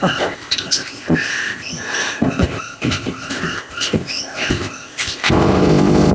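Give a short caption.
Compressed air from a blow gun hissing in short puffs into the tubes of a boat engine's heat exchanger.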